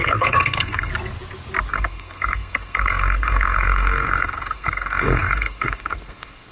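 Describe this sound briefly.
Water splashing and sloshing against the hull of a radio-controlled flying boat as it settles after touchdown.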